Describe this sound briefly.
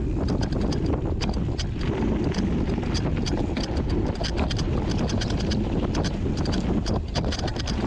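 Mountain bike ridden fast down a dry dirt trail, heard from a bike-mounted camera: loud wind on the microphone over tyre rumble and rattling.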